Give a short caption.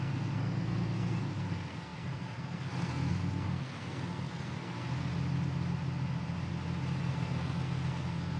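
Engine idling steadily, with voices in the background.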